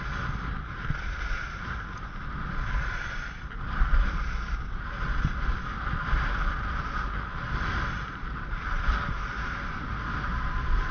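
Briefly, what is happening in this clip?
Skis sliding and scraping over groomed snow on a downhill run: a steady hiss that swells and fades with the turns, over a low rumble of wind on the microphone.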